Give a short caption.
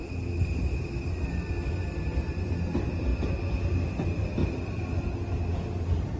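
Electric passenger train rolling slowly through a station.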